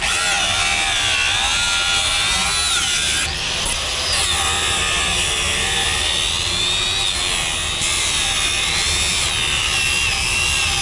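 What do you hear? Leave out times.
Handheld power tool cutting down steel fence pipe.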